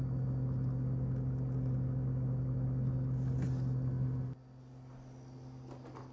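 Steady low electrical hum from a GE Profile refrigerator running. About four and a half seconds in it drops abruptly to a quieter hum of the same pitch.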